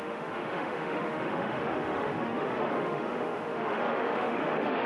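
A steady rushing noise that grows gradually louder.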